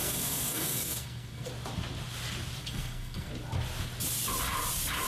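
Airless paint spray gun spraying semi-gloss paint onto a door: a loud, even hiss that drops away after about a second and starts again about four seconds in.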